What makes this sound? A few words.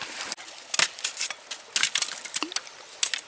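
machete chopping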